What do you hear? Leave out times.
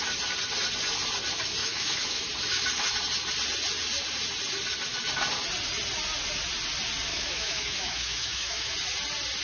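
Hotteok frying in oil on a flat griddle: a steady sizzle of hot oil around the pressed dough.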